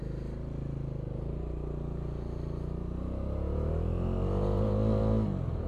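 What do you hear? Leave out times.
Motorcycle engine running under way as the bike is ridden.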